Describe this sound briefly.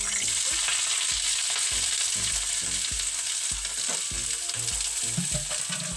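Green chillies sizzling as they fry in hot oil in a steel kadhai, stirred with a spoon.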